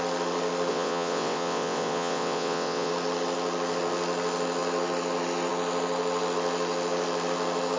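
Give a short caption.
Paramotor engine and propeller running at a steady speed, a constant droning hum with no change in pitch.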